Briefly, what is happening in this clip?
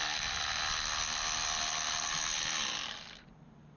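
Cordless electric ratchet running a spark plug socket to back a spark plug out of the cylinder head: a few tool clicks and clanks, a short burst ending in a sharp click.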